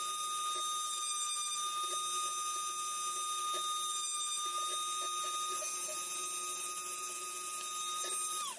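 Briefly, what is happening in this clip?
Small electric drill spinning up and running with a steady high whine while boring a hole in a model's hull.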